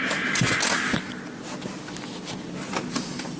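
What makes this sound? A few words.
animal call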